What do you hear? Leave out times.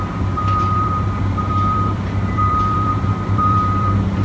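A backup alarm beeps on one tone, evenly and without pause, over the steady low drone of a Caterpillar excavator's diesel engine running as it handles a steel gas pipe.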